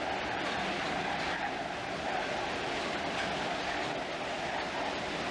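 Driverless MP 05 rubber-tyred metro train running past the platform close by: a loud, steady rush of tyres and traction motors with a hum in the middle range.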